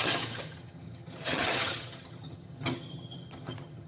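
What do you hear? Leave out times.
Bruder plastic toy garbage truck and wheelie bins handled by hand.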